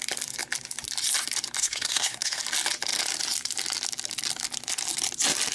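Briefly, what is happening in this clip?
Crinkling and tearing of the plastic wrapper of a 2014-15 Upper Deck AHL hockey card pack as it is ripped open by hand.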